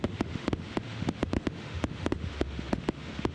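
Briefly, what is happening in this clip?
Consumer-grade (1.4G) fireworks firing a dense, continuous barrage.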